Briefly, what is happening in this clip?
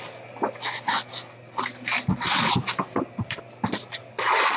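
Clear cellophane shrink-wrap being crinkled and torn off sealed trading-card boxes, in irregular crackling bursts for most of the stretch.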